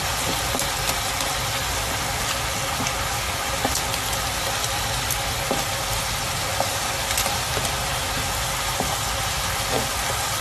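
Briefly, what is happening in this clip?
Vegetables and duck breast in soy sauce sizzling steadily in a pan, with a few light knocks from a wooden spatula working in blocks of dried instant noodles.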